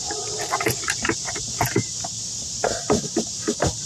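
Scattered light clicks and knocks of hands working a car's radiator hose and its clamp, over a steady high chirring of crickets.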